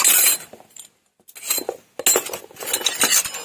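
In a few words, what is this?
kitchenware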